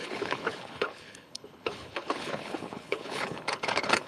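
Rustling with irregular clicks and taps, as of gear and hands moving close to the microphone.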